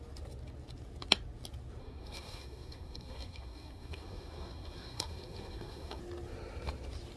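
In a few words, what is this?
zipper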